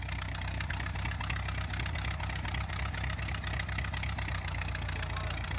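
The four-cylinder engine of a 1927 Model T Ford homemade tractor, idling steadily with an even, fast firing beat.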